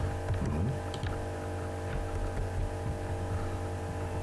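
A few scattered computer mouse and keyboard clicks, most in the first two seconds, over a steady low electrical hum.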